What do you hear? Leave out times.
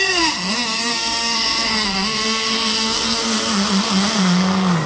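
Kyosho Jetstream 1000 RC boat's GT32 marine nitro engine running on the water at a steady part-throttle pitch.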